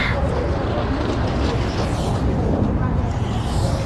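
Steady outdoor background noise with a low rumble and no distinct event; a brief hiss fades out just after the start.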